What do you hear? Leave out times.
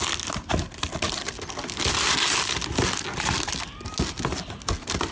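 Cardboard box being torn open by hand: packing tape ripping off and cardboard flaps tearing, in irregular rips and crackles.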